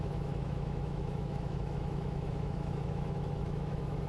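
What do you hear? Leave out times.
Semi truck's diesel engine running steadily at highway cruising speed, heard from inside the cab as a constant low drone mixed with tyre and road noise.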